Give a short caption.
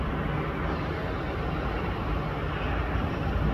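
Steady rumble of jet aircraft engines at an airport.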